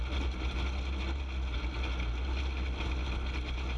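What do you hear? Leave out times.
Junior champ go-kart's engine running at racing speed, heard from on board, its pitch rising and falling with the throttle through the turns, over a heavy low rumble.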